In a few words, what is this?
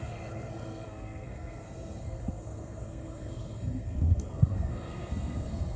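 rumble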